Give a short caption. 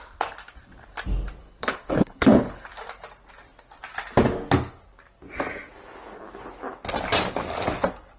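Plastic clicks, taps and scraping as a Kodak FunSaver disposable camera's plastic shell is pried open with a small screwdriver.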